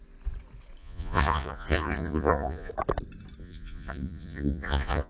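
Seawater splashing and gurgling around the camera as a snorkelling spearfisher dives from the surface and goes under, in a run of irregular sloshes and bubbling.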